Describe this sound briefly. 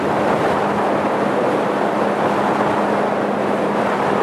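Motorboat under way: a steady engine hum under the continuous rush and splash of water along the hull, with wind buffeting the microphone.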